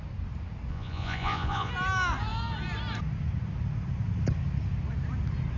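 Players shouting across an outdoor football pitch for a couple of seconds, over a low steady rumble. One sharp thud rings out about four seconds in.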